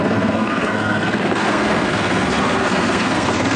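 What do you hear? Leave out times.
Drum wood chipper running while wood is fed in, a loud steady mechanical din with a low hum underneath.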